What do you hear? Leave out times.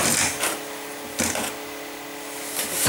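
Cats scuffling among cardboard boxes on a wooden shelf.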